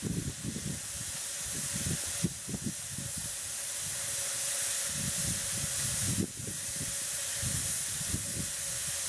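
Steady loud hiss of steam from a 10.25-inch gauge miniature steam locomotive, a replica of the 0-4-2 'Lion', as it is prepared for a run, with a faint steady tone and irregular low rumbling underneath. The hiss dips briefly about six and a half seconds in.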